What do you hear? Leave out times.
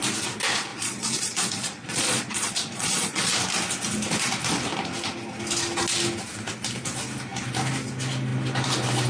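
Clear plastic CD sleeves and the printed paper packaging of a CD single being handled, with irregular crinkling, rustling and small taps and clicks against a cardboard-covered desk.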